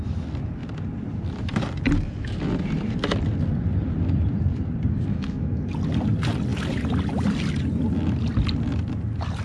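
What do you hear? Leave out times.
Water splashing and sloshing beside a kayak as a hooked fish is fought alongside and scooped into a landing net, in several bursts with a few sharp knocks. A steady low hum runs underneath.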